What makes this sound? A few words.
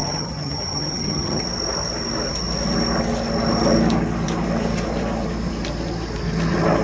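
outdoor ambience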